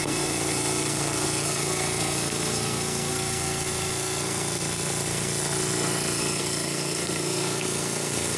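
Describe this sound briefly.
Small electric air compressor running with a steady mechanical hum and hiss, supplying air to a model steam engine. A few sharp clicks and knocks sound over it.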